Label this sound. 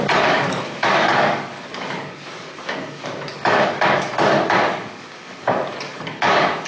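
wrench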